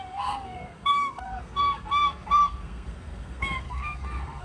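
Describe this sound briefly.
A flock of domestic geese honking.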